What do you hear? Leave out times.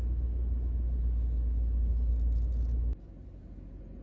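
Low, steady rumble of a car driving, heard from inside its cabin.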